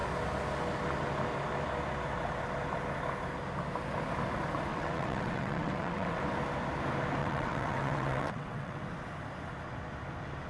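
Steady rumble of vehicle engines and traffic: fire engines idling and cars driving past close by. The level drops about eight and a half seconds in.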